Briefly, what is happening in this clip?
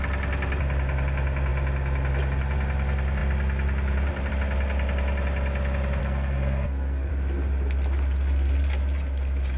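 Construction machinery running steadily.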